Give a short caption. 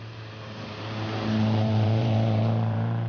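Historic rally car engines running hard at high revs as cars pass on a tarmac stage, in three edited clips.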